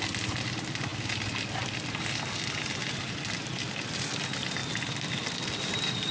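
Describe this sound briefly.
Chive cakes sizzling and crackling in oil in a wide steel wok, with a metal spatula scraping under them to turn them.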